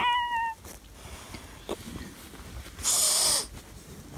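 A child's voice making the sounds of a scared toy unicorn: a short high-pitched squeak that falls slightly in pitch, then about three seconds in a louder breathy snort.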